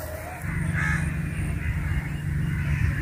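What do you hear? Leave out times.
Crows cawing now and then against quiet outdoor background.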